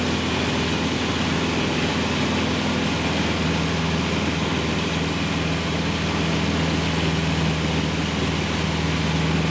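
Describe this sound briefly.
Cessna 150's four-cylinder Continental O-200 engine and propeller heard from inside the cabin, a steady drone in flight.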